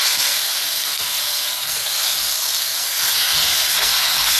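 Eel stir-fry sizzling and hissing hard in a hot wok, a splash of water just added to the pan. A wooden spatula starts tossing the food and knocking against the wok in the second half.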